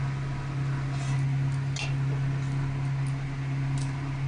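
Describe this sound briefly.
Gujiyas deep-frying in hot oil in a kadhai: a steady hiss with scattered pops, over a steady low hum.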